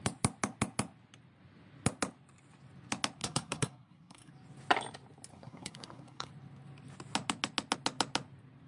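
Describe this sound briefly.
Hand hammer striking steel on an anvil in quick runs of light blows with short pauses between them, some blows leaving a brief metallic ring: a steel ring being punched and hammered flat.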